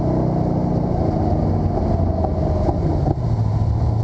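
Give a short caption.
Engine of a 650-horsepower BFD sand rail, heard from inside the cockpit, revving up and falling back several times as it is driven over the sand.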